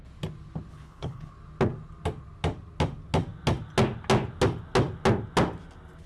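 A run of about fifteen loud, sharp knocks. They start about half a second apart and speed up to about three a second before stopping just before the end.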